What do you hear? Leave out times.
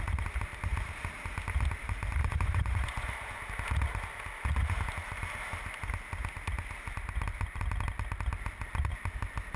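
Wind buffeting and rushing over the microphone of a camera on a moving bicycle, in irregular low gusts over a steady hiss of tyres on asphalt.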